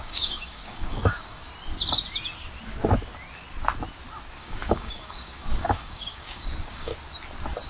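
Footsteps on a path at an even walking pace, about one step a second, with small birds chirping in short high notes over them.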